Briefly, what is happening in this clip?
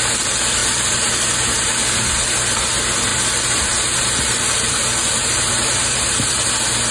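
Pork and vegetables sizzling steadily in a hot frying pan as they are stir-fried with chopsticks, with a faint low hum underneath.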